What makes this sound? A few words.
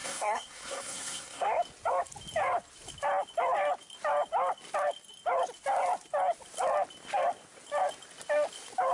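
beagle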